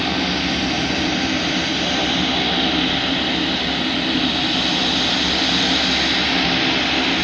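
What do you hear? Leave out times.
A Van's RV kit plane's piston engine and propeller on its takeoff run.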